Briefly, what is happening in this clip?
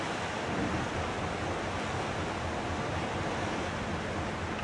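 Wind on the microphone and water rushing past the hull of the coastal ship MS Nordkapp under way, a steady rush of noise.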